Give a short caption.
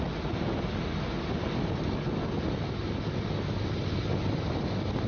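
Honda CTX700N's 670 cc parallel-twin engine running steadily at a road cruise of about 30 mph, mixed with wind and road noise, as picked up by a camera on the handlebars.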